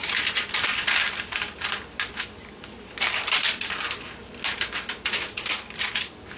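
Hands rubbing and pressing on a diamond painting canvas covered with clear plastic film, the film and paper rustling and crinkling in irregular bursts.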